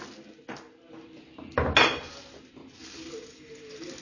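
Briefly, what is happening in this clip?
A knife blade knocking down onto garlic cloves on a wooden cutting board.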